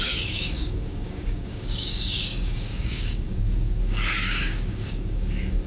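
Terry-cloth towel rubbing and dabbing over a person's hands: a series of short, soft swishes about once a second.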